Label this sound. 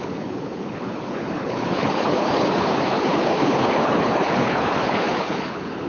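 ocean waves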